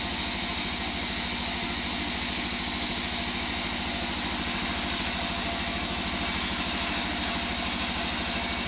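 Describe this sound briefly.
Large sawmill bandsaw running steadily as a plank of wangkal hardwood is ripped into strips, a constant machine drone with an even hiss of cutting.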